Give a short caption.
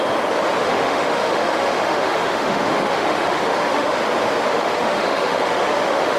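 A JR Central 313-series electric train standing at the platform, its onboard equipment giving a steady, even whir.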